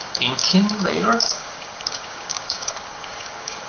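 Computer keyboard being typed on: a quick run of key clicks over the first second and a half, then one more click near the end.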